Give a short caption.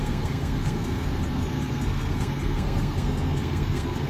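Steady low background noise with a faint steady hum, level and unchanging throughout, with no distinct sounds standing out.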